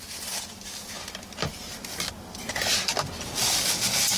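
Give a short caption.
Rustling and handling noise.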